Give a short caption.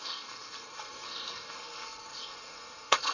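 Epoxy being stirred with a plastic stick in a small plastic cup.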